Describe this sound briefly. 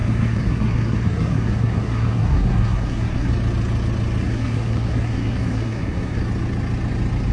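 JCB 3CX backhoe loader's diesel engine idling steadily.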